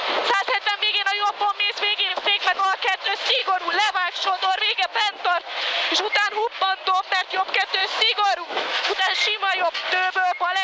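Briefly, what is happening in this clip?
Rally car engine driven hard inside the cabin, its revs rising and falling with gear changes and braking, with frequent sharp cracks and knocks.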